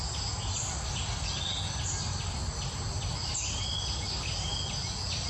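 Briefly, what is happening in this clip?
Steady trilling insect chorus.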